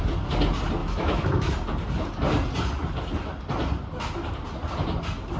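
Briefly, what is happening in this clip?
Ichibata Electric Railway 7000 series electric railcar running at speed, heard from inside the cabin: a steady rumble of wheels on rail with frequent clicks from the rail joints.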